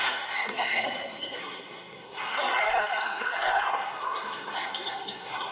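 Live basketball game sound in a large gym: the ball dribbling on the hardwood and sneakers squeaking, with players' and coaches' voices calling out.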